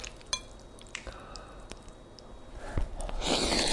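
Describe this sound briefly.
A metal fork clinks a few times against a glass bowl as it twirls ramen noodles.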